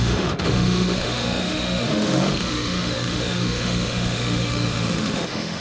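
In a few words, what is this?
cordless ratchet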